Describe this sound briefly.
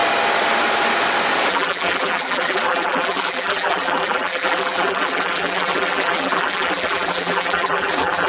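Steady interior noise of a Mercedes-Benz Citaro bus pulling away from a stop, an even hiss with no clear engine note.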